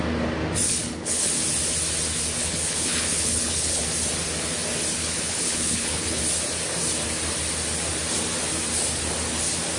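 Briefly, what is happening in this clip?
Compressed-air gravity-feed spray gun spraying paint onto a car bumper.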